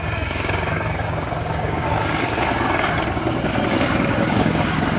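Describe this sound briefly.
Helicopter flying past.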